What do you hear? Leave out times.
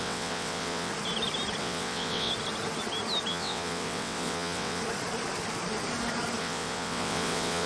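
Steady rush of a cascading waterfall, with an insect's buzzing hum fading in and out.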